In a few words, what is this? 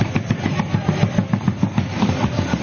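engine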